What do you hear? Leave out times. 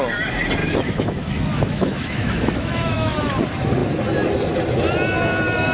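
People's voices, with pitch rising and falling, over a steady low rumble.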